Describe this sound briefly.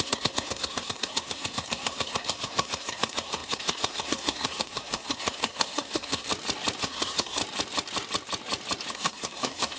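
Steam whistle sounding three loud blasts: long, short, long.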